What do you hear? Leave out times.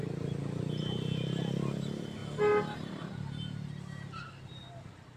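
Road traffic.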